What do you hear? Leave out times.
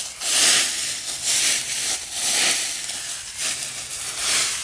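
Footsteps and shuffling in dry fallen leaves: irregular crunching and rustling as a person walks and moves about.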